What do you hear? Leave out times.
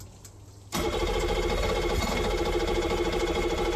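Tohatsu 90 hp TLDI fuel-injected outboard being started with the key.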